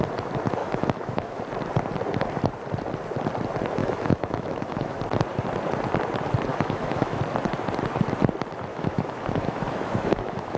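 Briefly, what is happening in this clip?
Heavy rain, with many drops striking close to the microphone as sharp pops over a steady rush of floodwater.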